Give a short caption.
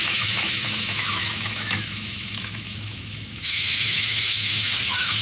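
Minced garlic sizzling in oil in a metal pan while a wooden spatula stirs it; the sizzle starts suddenly, dies down.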